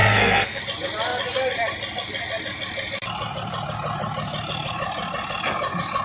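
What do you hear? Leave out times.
Tractor diesel engine running while it pulls a trolley loaded with cotton stalks. The level changes abruptly several times.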